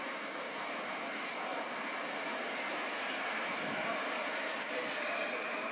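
Steady, even hiss of background noise with no speech, strongest in the high register.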